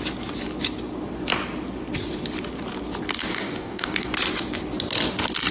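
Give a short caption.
The foil wrapper of a Panini Select baseball card pack being torn open and crinkled.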